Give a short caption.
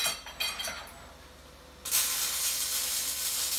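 Robotic gas-shielded wire-fed (MIG/MAG) welding arc hissing and crackling in long steady runs.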